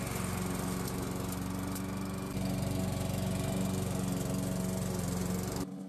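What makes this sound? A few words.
lawn mower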